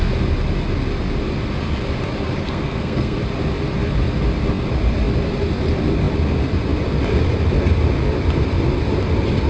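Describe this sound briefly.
Steady low rumble of a moving passenger train heard from inside the carriage.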